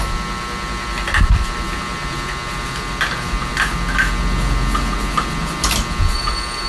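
A few short, light clicks and taps of small plastic parts being handled and fitted onto a kitchen faucet, over a steady low hum.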